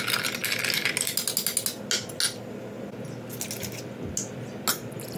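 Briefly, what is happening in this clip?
Hands preparing a drink on a wooden cutting board: a serrated knife cutting a lemon, glass and utensils knocking on the board, and liquid poured from a bottle into a glass.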